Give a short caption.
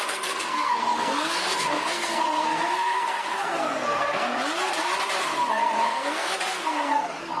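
Nissan 370Z drift car, a 600 HP build, revving hard up and down over and over while its rear tyres squeal as it drifts in tight circles.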